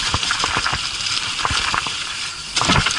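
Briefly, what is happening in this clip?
Mountain bike tyres rolling fast over dry fallen leaves on a dirt trail: a steady rustling hiss, with frequent knocks and rattles from the bike over bumps and roots.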